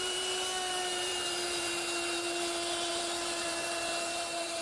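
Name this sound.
router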